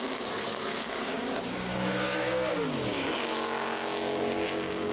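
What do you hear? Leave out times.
Big racing V8 engines of historic sports cars, Lola T70 Mk3Bs with 5-litre Chevrolet V8s among them, passing at speed one after another. The engine note rises and falls through gear changes, and it changes suddenly a few times as one pass-by gives way to the next.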